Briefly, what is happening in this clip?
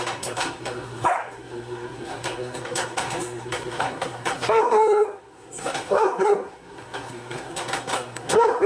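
Popcorn popping in a running microwave, a quick stream of sharp pops over the oven's steady hum.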